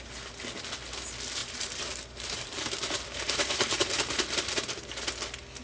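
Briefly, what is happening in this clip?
Plastic bag crinkling and rustling as beef pieces are shaken in it to coat them with spelt flour.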